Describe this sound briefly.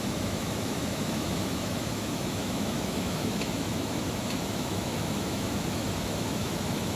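The Teesta River in flood, swollen by heavy rain, rushing and churning through a narrow concrete sluice channel: a loud, steady roar of turbulent water.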